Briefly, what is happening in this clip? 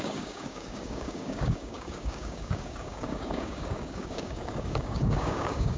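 Skis sliding over groomed snow with wind buffeting the microphone.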